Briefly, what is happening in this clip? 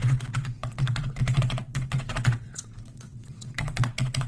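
Typing on a keyboard.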